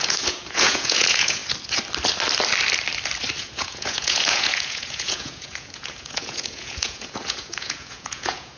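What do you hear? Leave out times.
Hands kneading and squishing slime with foam beads mixed in: irregular squishing and popping bursts.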